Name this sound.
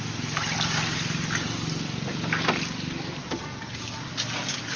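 boat engine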